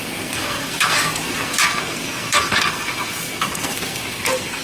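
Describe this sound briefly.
A long metal ladle stirring a huge aluminium cooking pot of dal, with irregular sharp clinks of metal against the pot over a steady hiss.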